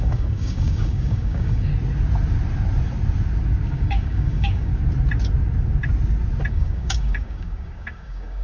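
Low road and tyre rumble inside a Tesla's cabin as it drives, fading near the end as the car slows. From about halfway through, a turn signal ticks roughly one and a half times a second.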